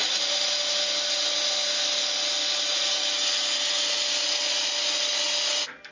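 Countertop blender motor running steadily, emulsifying egg white, garlic and lime juice as oil is poured in slowly, turning it into a thick garlic sauce. It cuts off near the end, followed by a few clicks.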